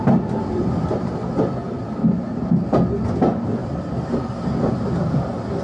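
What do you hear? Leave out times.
Railway carriage running along the line, heard from inside.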